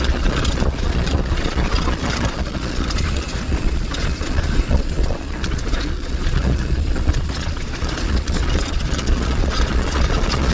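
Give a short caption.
Hardtail mountain bike riding fast down a dirt downhill trail: wind rushing over the helmet or action-camera microphone and a low tyre rumble, with a constant run of rattling clicks and knocks from the bike.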